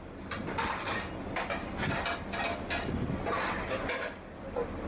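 Kitchen clatter of dishes and utensils against a stainless-steel counter: a string of sharp clinks and knocks, irregular, over a steady low hum.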